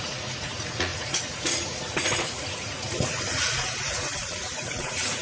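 Chicken curry bubbling and sizzling in oil and tomato masala in a pan over medium heat. A few short clicks and scrapes from a wooden spatula stirring against the pan come in the middle.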